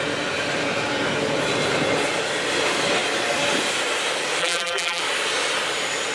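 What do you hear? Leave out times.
Double-stack intermodal container cars rolling steadily past at speed: a continuous noise of steel wheels on rail.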